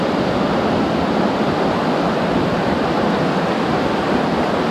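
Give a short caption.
A high, flood-swollen mountain creek rushing steadily over riffles.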